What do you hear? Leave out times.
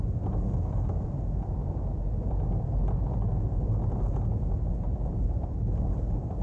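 Steady road and engine noise of a car driving along, heard from inside the car.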